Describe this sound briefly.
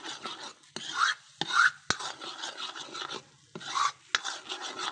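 A steel spoon stirring and scraping thick ground paste in an iron wok, with many sharp clicks of the spoon knocking the pan.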